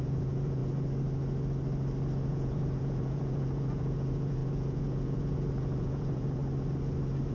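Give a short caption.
Helicopter running steadily: a loud, even drone built on a strong low hum with a ladder of overtones, unchanging in pitch.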